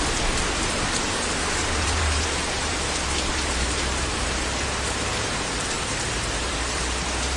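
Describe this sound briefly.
Heavy rain falling steadily on a roof as a dense, even hiss. Low rolling thunder rumbles under it several times.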